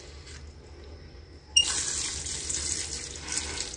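Water streaming into a pot of freshly repotted potting mix: the first watering after repotting. It starts suddenly a little before halfway with a steady hiss and eases off near the end.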